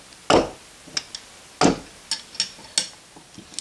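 Sharp knocks as the Jabsco raw water pump's impeller assembly is gently driven onto its shaft: three loud strikes a little over a second apart, with lighter taps between them.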